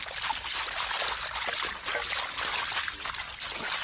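Hands squelching and sloshing through wet mud and shallow water while groping for catfish, a dense run of small wet smacks and sucks.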